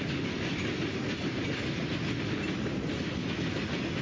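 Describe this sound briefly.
Freight cars rolling past at close range: a steady noise of steel wheels running on rail.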